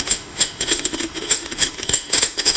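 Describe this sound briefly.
Steel nuts of a 1-inch double-ferrule compression fitting clicking and clinking as a hand grips and turns them.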